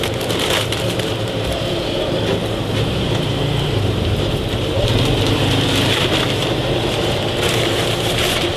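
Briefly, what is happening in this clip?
Burger patties sizzling on a stainless flat-top griddle, with a few sharp clinks of metal utensils.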